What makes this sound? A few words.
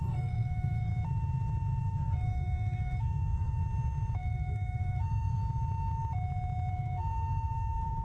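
crossing siren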